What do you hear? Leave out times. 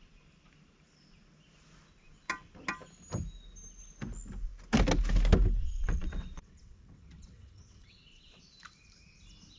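Birds chirping in the swamp, with a fast run of high twittering notes in the later part.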